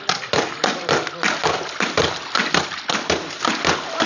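Wet cloth being beaten by hand with a long wooden pole on a round wooden tray and with a paddle on a board: a quick, uneven run of sharp slapping thuds, about three or four a second, from more than one beater.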